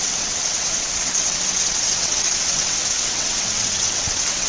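Steady rain falling, a continuous even hiss with an occasional sharper drip.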